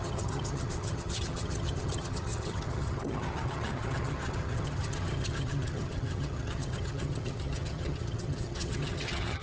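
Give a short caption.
Rubber cement pickup rubbed back and forth over gouache-painted paper, lifting off the dried rubber cement resist: soft, uneven rubbing and scratching with occasional light scrapes and taps. A steady electrical hum sits underneath.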